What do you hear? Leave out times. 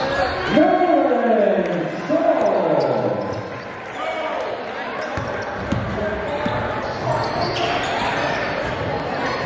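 Live basketball game sound in a gymnasium: a ball dribbling, players' and spectators' voices echoing in the hall.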